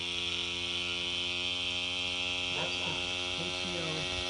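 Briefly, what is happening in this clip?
KaCio mini 0.5 cc two-cylinder single-acting oscillating steam engine running on steam at a steady speed: an even, fast buzz with a steady high hiss over it.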